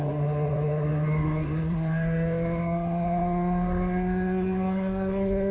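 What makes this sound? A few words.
car engine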